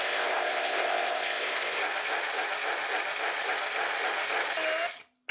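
Toy steam-locomotive alarm clock going off: a loud, noisy hiss-and-rattle train sound with its motor turning the spinning wheels. It cuts off about four and a half seconds in, and a short loud burst with a low hum follows near the end.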